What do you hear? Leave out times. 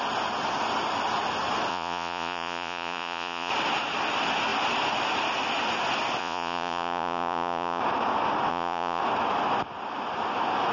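Heavy tropical rain pouring steadily onto trees, grass and a flooded yard, a dense even hiss. It dips and swells back a few times.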